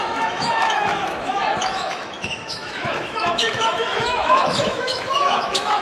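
Basketball being dribbled on a hardwood gym floor, with repeated short bounces, over the chatter and calls of the crowd and players in a large gym.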